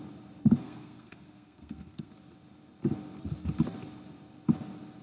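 Computer keyboard being typed on in short bursts: a couple of sharp single keystrokes in the first second, then a quick run of keystrokes about three seconds in.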